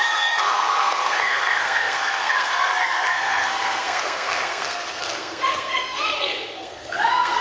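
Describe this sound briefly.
Audience applause, with voices whooping and cheering over it.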